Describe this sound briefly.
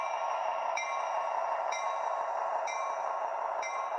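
HO-scale F59PHi model locomotive's DCC sound decoder playing an EMD 710 twelve-cylinder turbo diesel through a small speaker, thin with no deep bass.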